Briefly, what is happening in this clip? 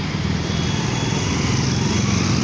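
Busy city street traffic.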